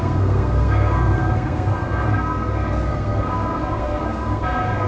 market place, traffic, church bells, st. gallen
bus and car traffic, people walking by, constantly accompanied by the bells of the cathedral a few hundred metres away. recorded aug 31st, 2008.
St. Gallen, Switzerland